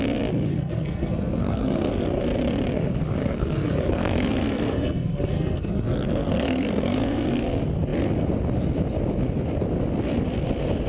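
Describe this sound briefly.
Dirt bike engine heard from the rider's helmet camera while riding, revving up and falling back again and again under a steady rush of noise.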